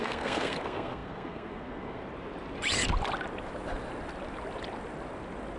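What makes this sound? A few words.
wading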